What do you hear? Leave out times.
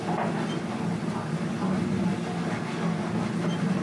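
Auger boring machine's 762 mm cutter head and auger turning as it breaks through into the reception pit.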